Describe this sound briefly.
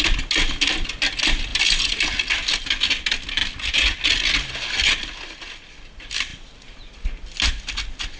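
Manure fork scraping and clattering on a stall floor while mucking out straw bedding.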